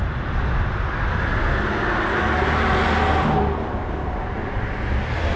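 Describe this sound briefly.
Steady road and wind noise from a car driving along, with other vehicles swooshing past several times.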